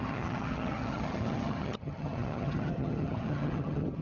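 City street traffic noise: a steady rumble of passing vehicles with a faint engine hum, broken by a brief dropout about halfway through.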